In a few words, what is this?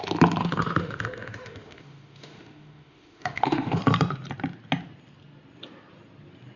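liquid pouring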